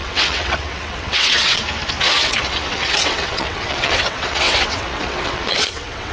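A series of short rustling noises, roughly one a second, the loudest about a second in and a sharper one near the end.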